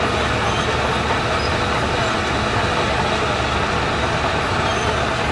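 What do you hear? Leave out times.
Shantui DH17 LGP crawler bulldozer driving across loose soil, its diesel engine and steel tracks making a steady, dense running noise.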